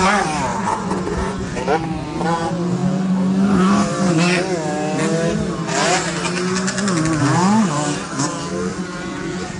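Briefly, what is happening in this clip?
Several small 50 cc two-stroke enduro motorcycle engines running and revving, their pitch rising and falling as riders work the throttle, with one engine holding a steady note underneath.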